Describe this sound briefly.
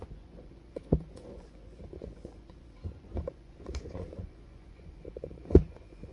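Irregular knocks, taps and bumps, some sharp, with rumbling handling noise over a faint steady hum.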